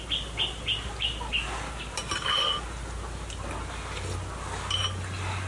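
A bird calling in a rapid run of short, high chirps, about three a second, that stops about two seconds in; a few faint clicks follow.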